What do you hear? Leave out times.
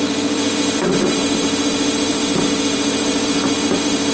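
A steady hum, with about seven short clicks and knocks as a lightweight aluminium camera tripod is handled and set up on a table.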